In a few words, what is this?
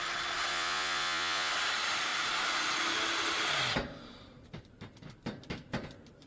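power tool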